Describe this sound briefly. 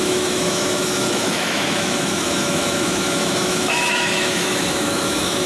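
PE pipe extrusion line running: a steady, loud machine hum and hiss with a few faint steady tones over it.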